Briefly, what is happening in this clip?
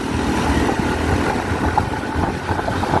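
Motorcycle engine running on the move.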